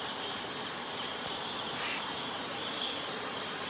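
Crickets chirping in a steady night chorus, high pulsing chirps repeating evenly.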